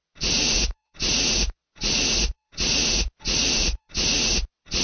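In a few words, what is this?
spray bottle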